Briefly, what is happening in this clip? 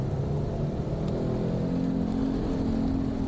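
Car engine and road rumble heard from inside the cabin while driving in slow town traffic.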